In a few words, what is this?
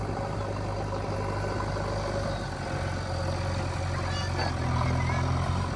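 backhoe loader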